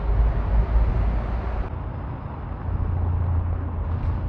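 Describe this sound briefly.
City street traffic: a steady low rumble of road vehicles running past.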